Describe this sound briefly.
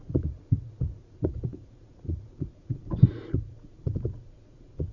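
Barn owl nestlings scrambling and pouncing in a wooden nest box: a run of dull thumps and scuffs from their feet landing on the pellet-strewn floor.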